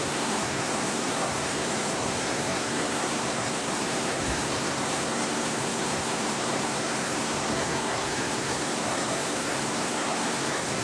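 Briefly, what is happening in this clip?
Steady rush of fast whitewater rapids, churning foaming water over rocks, an even unbroken noise.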